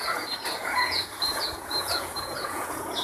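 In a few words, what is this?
songbird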